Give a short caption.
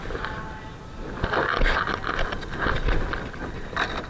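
Water shoes scuffing and crunching on barnacle-covered shore rocks, mixed with rustles and knocks of gear. The sounds come in irregular bursts.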